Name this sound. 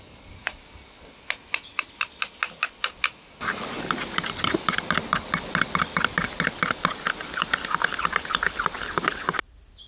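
whisk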